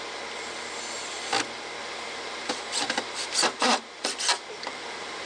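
Handwork on a wooden fence gate: a single click, then about a second later a quick cluster of short scraping and rubbing noises, over a faint steady hiss.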